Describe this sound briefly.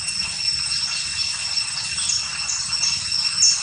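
A steady, high insect drone.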